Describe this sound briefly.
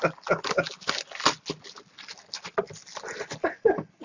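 Clear plastic shrink wrap being torn and pulled off a cardboard trading-card hobby box by hand.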